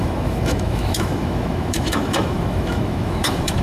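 Tongue-and-groove pliers working a trailer hub's spindle nut loose, giving sharp irregular metal clicks, about eight in all, as the jaws grip, slip and reset on the nut. A steady low rumble runs underneath.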